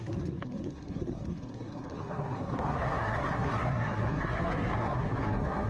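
Motorcycle on the move, heard from the bike: wind rushing over the microphone with engine and road noise, growing louder about three seconds in.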